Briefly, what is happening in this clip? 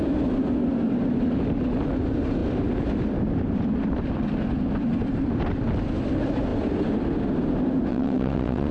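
Kumba, a B&M steel looping roller coaster, with its train running flat out along the track: a loud, steady rumble of wheels on steel mixed with rushing wind on the microphone.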